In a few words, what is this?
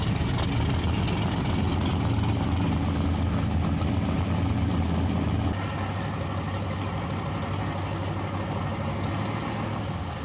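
race car engine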